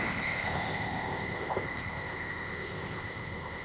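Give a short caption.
A train passing, its wheels squealing on the rails in a high, steady tone over the running rumble.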